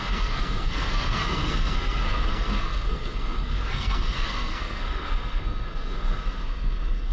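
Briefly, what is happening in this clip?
Wind rumbling and buffeting on a board-mounted camera's microphone over water sloshing and splashing against a surfboard on the sea.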